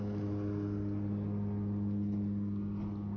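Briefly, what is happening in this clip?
A boat's motor running with a steady low hum of unchanging pitch while the boat is turned.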